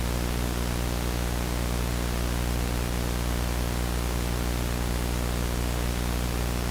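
Steady hiss with a low electrical hum underneath, unchanging: the static of a VHS-style tape playback effect.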